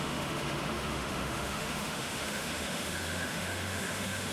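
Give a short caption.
Maybach V12 diesel engines of a DB V200 diesel-hydraulic locomotive running steadily and loud during a static engine run.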